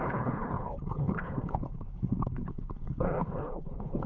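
Muffled underwater sound from a submerged camera: a steady rush of moving water, with louder stretches of hiss, one about a second long near the start and a shorter one near the end, and many small clicks and taps throughout.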